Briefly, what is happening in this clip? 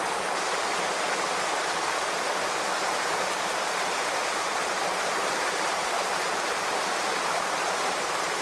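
Shallow stream flowing over rocks: a steady, even sound of running water.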